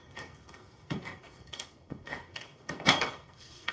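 Light clicks, taps and scrapes of cardstock being handled while a tape runner lays adhesive on it, with a sharper cluster of clicks about three seconds in.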